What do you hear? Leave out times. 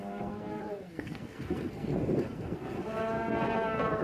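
Giant-scale RC Extra 330SC model aerobatic plane's engine and propeller droning in flight.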